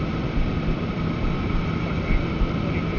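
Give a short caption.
Vehicle engine running steadily.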